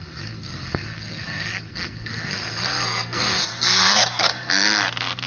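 Quad bike engine running and revving as it climbs a rough hillside track. The pitch rises and falls unevenly, and it is loudest about four to five seconds in.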